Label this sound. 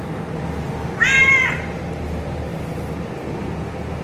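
cat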